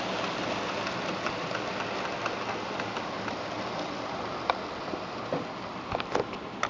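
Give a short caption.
Model electric freight train, a model Ae 6/6 locomotive hauling goods wagons, running on the layout's track: a steady rolling whir of wheels on rails that swells as the wagons pass close.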